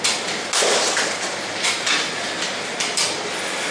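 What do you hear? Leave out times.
Lego combat robots' spinning weapons striking each other.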